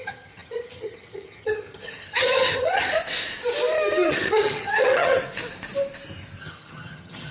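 A woman laughing hard in repeated breathy bursts, loudest about five seconds in, then trailing off.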